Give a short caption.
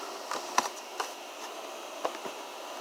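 Irregular small clicks and soft rustling of handling noise.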